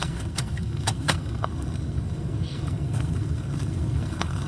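Light clicks and knocks of firearms being handled and set down on a vehicle's carpeted cargo floor, the sharpest two about a second in, over a steady low rumble.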